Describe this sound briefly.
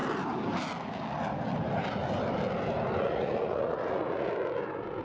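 Jet-powered Waco biplane climbing steeply away under power: its Pratt & Whitney R-985 nine-cylinder radial engine and propeller running together with its General Electric CJ610 turbojet.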